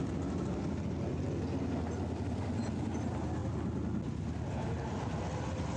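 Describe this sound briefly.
Dirt late model race cars' V8 engines running at low speed as the cars roll past in a line, a steady loud rumble.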